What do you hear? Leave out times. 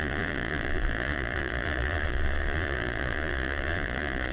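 Steady loud hiss with a low rumble underneath, the background noise of a faint recording amplified far up. It never changes and holds no distinct clicks or voices.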